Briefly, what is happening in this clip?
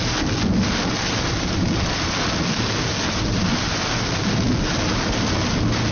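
Heavy wind-driven rain pelting the windshield and body of a moving car, heard from inside the cabin as a loud, steady rush over the low drone of the car on the wet road.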